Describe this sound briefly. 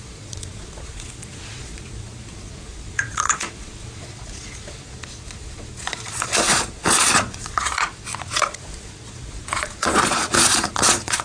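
Small plastic containers and caps being handled and opened by hand.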